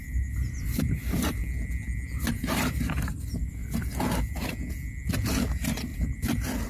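A hand digging tool striking and scraping into hard, dry, cracked mud: about nine irregular chops, the loudest a little under two and a half seconds in.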